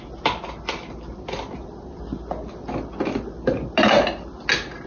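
Plastic cap of a cardboard milk carton being twisted open, a string of small clicks and crinkles, followed about four seconds in by a louder plastic clatter and another knock shortly after as parts of the Philips LatteGo coffee machine's milk system are handled.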